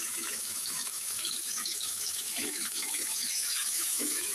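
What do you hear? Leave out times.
Dried small shrimp frying in hot oil with onions and green chillies in a karahi.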